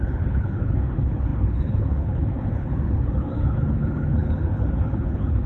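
Steady low rumble of distant city traffic, with a faint whine that slowly rises and falls twice.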